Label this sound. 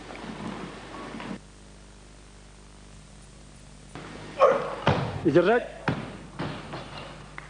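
barbell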